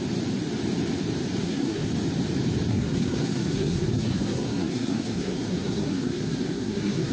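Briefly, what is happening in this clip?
Fast river current rushing through a sluice gate: a steady, unbroken rush of water.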